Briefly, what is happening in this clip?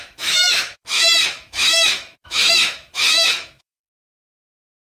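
Sulphur-crested cockatoo calling.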